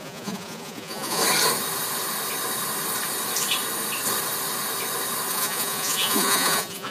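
Bathroom sink faucet turned on about half a second in, the water running steadily into the basin with a few small splashes, then shut off about a second before the end.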